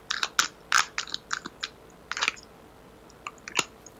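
A deck of tarot cards being shuffled and handled, a quick run of irregular light clicks and flicks of card against card. The clicks are dense in the first two and a half seconds and come back as a few more near the end, heard over a video-call connection.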